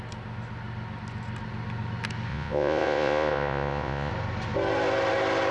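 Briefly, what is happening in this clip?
Norfolk Southern GE ES44AC (GEVO) diesel locomotives rumbling past at a grade crossing.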